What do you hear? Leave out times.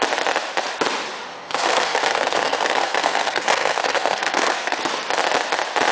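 Fireworks going off in a dense barrage of rapid cracks and pops that run together into a continuous crackle, broken by brief pauses a few times.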